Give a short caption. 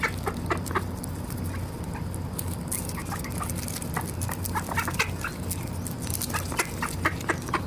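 Mallard ducks feeding on popcorn in grass: many quick clicks and snaps of their bills, coming in irregular runs, over a steady low hum.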